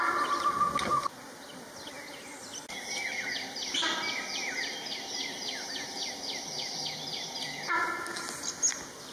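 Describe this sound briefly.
Forest ambience with birds calling and chirping.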